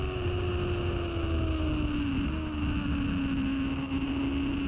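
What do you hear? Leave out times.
Sport motorcycle's engine heard from onboard at speed on a track.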